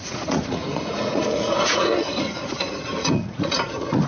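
Metal clicks and knocks from handling the body panels and fittings of a John Deere 60G excavator: a knock, then a drawn-out grating sound, then three sharp clicks close together near the end.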